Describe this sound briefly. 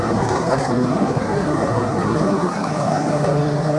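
A Lisbon Remodelado heritage tram running on street rails and passing close by.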